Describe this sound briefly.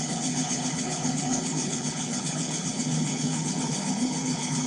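Film soundtrack played on a television and picked up in the room: a steady hiss with low held tones beneath it.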